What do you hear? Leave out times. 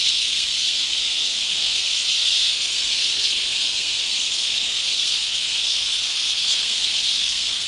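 A large flock of small birds chattering together in the trees as they settle to roost at dusk: a dense, steady mass of high-pitched calls with no pause.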